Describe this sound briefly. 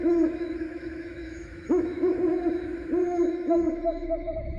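Owl hooting.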